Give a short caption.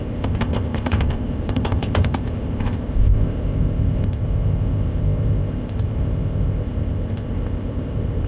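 Computer keyboard typing.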